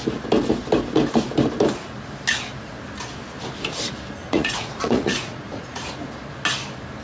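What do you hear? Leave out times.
A metal wok ladle scraping and knocking against a carbon-steel wok as a pan full of salt with whole spices is stir-toasted dry. The strokes are irregular.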